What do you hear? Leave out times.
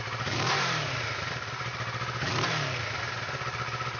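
Kawasaki ER-6n's 649 cc parallel-twin engine heard through its stock exhaust.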